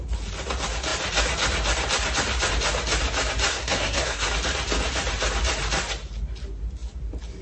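Rubab Men Bomber shaving brush swirling shaving-soap lather over the cheek and neck: a fast, even, wet scrubbing of bristles on skin, many strokes a second, easing to a much softer rubbing near the end.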